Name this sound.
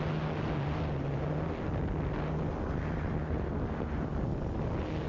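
background noise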